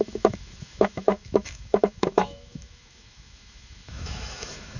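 A quick series of about ten knocks or taps on a hard object, each with a short ring, over the first two and a half seconds, then a brief faint hiss about four seconds in.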